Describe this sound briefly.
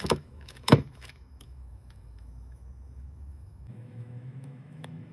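Handling sounds from a small plastic filament splicer and the filament being worked in it: a few sharp clicks and taps.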